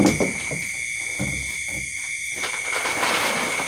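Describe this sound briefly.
Rustling and handling of a camouflage dome tent and its plastic groundsheet as it is set up, with a few sharp knocks, over a steady high-pitched whine.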